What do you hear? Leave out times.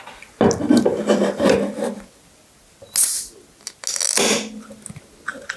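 Aluminium can of sparkling mango soda handled and rubbed in the hands.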